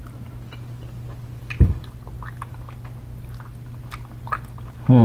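An opossum chewing cat food from a bowl: faint, irregular small clicks. There is a dull knock about one and a half seconds in, and near the end a brief, louder sound that slides down in pitch.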